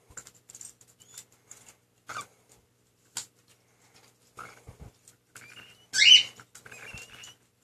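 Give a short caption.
Baby cockatiel chick making soft beak clicks and scrapes.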